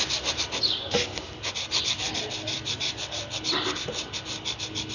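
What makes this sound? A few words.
colored pencil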